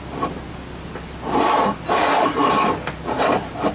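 A solar charge controller's case being slid and turned around on a countertop, giving several short scraping rubs starting about one and a half seconds in and lasting about two seconds.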